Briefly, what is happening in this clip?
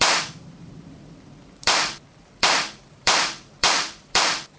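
Seven sharp shots from a Swiss miniature revolver.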